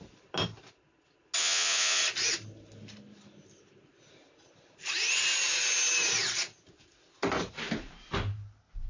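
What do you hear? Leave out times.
Power drill driving screws to fasten a faceplate to a log: two short runs.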